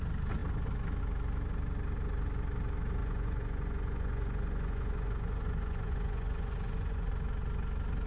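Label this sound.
backhoe engine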